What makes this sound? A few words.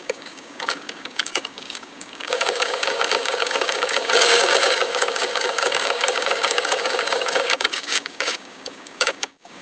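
sewing machine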